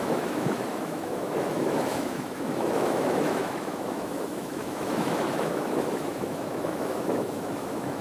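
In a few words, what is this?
boat on water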